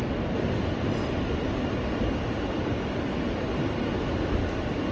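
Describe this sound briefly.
R160B subway car with Alstom propulsion running between stations: a steady rumble of wheels on rail and running noise, with a faint steady high whine over it.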